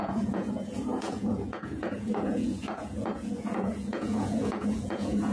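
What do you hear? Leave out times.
Steel meat cleaver chopping chicken into pieces on a wooden chopping block.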